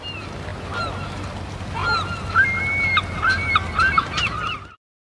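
A flock of birds calling, many short arching calls in quick succession over a low steady rumble, growing busier about two seconds in and cutting off abruptly near the end.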